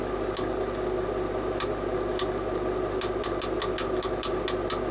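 Clicks of a front-panel push button on a Global Specialities 8201 pulse/function generator, pressed again and again to step the output amplitude down: a few spaced presses, then a quick run of about eight in the last two seconds. A steady electrical hum runs underneath.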